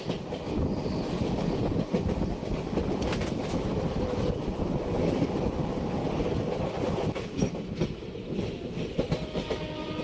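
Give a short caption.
Passenger train running at speed, heard at an open coach door.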